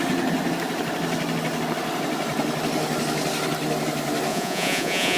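Moped's small engine running steadily at low speed, an even drone.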